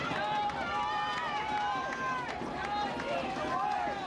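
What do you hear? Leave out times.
Several voices shouting and calling over one another outdoors, as spectators and players do at a soccer match.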